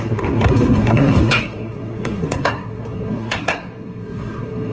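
A handful of sharp plastic clicks and knocks, spaced unevenly, as a refrigerator's water filter cartridge is fumbled back into its slot in the bottom grille. A low rumbling handling noise drops away about one and a half seconds in.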